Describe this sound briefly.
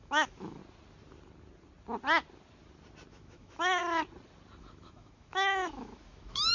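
A domestic cat meowing repeatedly.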